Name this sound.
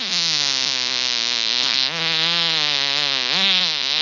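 fart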